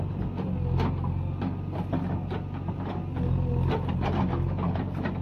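JCB 3DX backhoe loader's diesel engine running steadily while the backhoe bucket digs at a tree stump. Repeated sharp cracks and crunches of roots and soil give way under the bucket.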